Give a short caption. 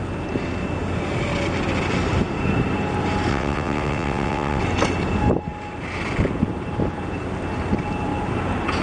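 Low, steady engine drone of a large container ship passing close, with a rough rushing noise over it.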